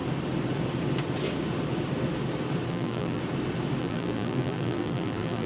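Steady low machine hum, with a few light clicks about one and a half seconds in as a phone screen assembly is handled.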